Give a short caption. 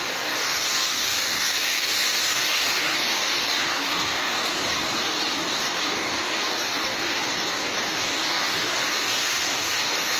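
Floodwater rushing across a road in a steady, loud, unbroken rush.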